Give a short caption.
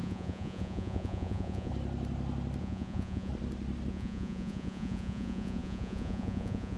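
Engine of a small cabin workboat running steadily as it passes close by, a low even drone.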